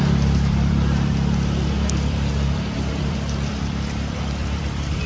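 Rain pouring down in a steady hiss, with a steady low rumble underneath that eases slightly about three seconds in.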